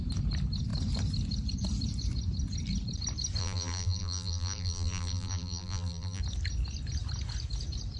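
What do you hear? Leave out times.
Outdoor ambience: birds chirping.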